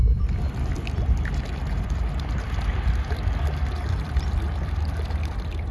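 Steady trickle of running water, like a small mountain stream.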